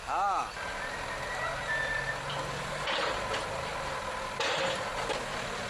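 Natural sound from the demolition of a concrete building by heavy machinery: a vehicle working, with two short loud bursts of noise about two and a half and four and a half seconds in.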